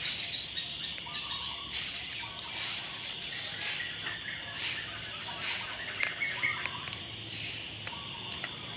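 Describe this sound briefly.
Outdoor ambience of insects chirping in a steady, fast-pulsing high trill.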